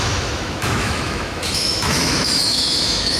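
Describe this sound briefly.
Basketball bouncing on a hardwood court during play, with high, short squeaks of sneakers on the floor.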